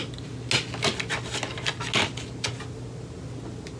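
Plastic DVD case being handled and opened: one sharp click under a second in, then scattered lighter clicks and taps.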